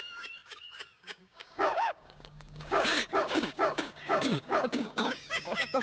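A man gagging and retching in repeated harsh heaves, starting about one and a half seconds in and heaviest through the middle of the stretch, in disgust at food a dog had mouthed.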